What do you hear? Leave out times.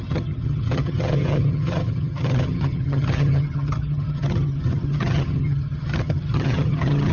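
Polaris Scrambler XP 1000 ATV engine revving up and down under load over rough ground, with frequent clattering knocks throughout.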